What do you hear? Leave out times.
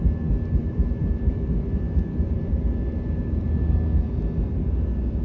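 Airbus A320's jet engines at takeoff thrust during the takeoff roll, heard inside the cabin over the wing: a loud, steady deep rumble with a thin steady high whine over it.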